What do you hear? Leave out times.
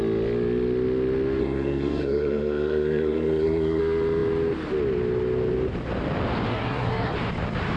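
Small Honda step-through motorcycle engine running hard at speed.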